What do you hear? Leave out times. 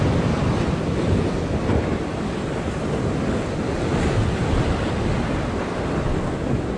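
Ocean surf churning and washing below, with steady wind on the microphone.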